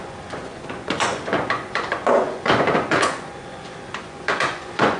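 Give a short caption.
Irregular clicks, taps and light knocks in clusters: screws, washers and a carbon fiber diffuser fin being handled and fitted by hand against a car's rear bumper. Under them runs a faint steady hum.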